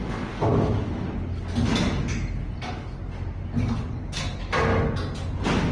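The food cart's fold-down partition panels being lowered and shut: a run of about five knocks and bangs roughly a second apart, the loudest about four and a half seconds in.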